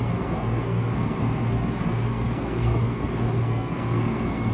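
Motor launch's engine running hard under way, a steady low drone with a throb pulsing about twice a second, over the rush of the wake and rough water against the hull.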